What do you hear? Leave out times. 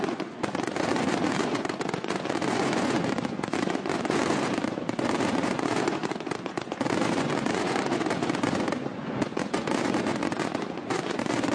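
Aerial fireworks shells from a Bruscella Fireworks display bursting in a dense, continuous barrage of booms and crackling reports.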